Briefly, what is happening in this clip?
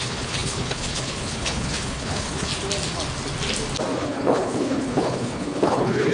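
Ambient background: a steady hiss with scattered light ticks.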